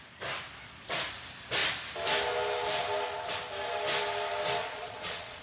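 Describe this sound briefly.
Steam locomotive 3801, a NSW 38 class Pacific, working hard under load.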